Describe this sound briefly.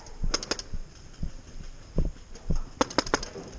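Paintball markers firing in short rapid strings of three to five shots, several times over. A couple of dull thumps.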